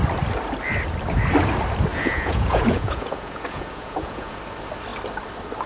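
Boat on a river: a low, even rumble of the crossing, with three short high-pitched calls in the first half.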